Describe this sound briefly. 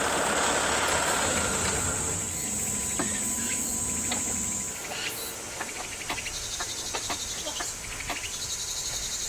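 Land Rover Discovery 4 driving up a winding hill road, engine and road noise steady.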